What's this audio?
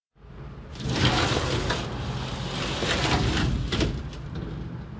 Sliding an old window open.